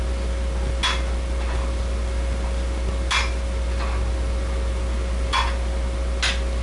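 Sharp clicks from a dumbbell knocking at each repetition of a one-arm bicep curl, about every two seconds, the last two close together. A steady low hum runs beneath them.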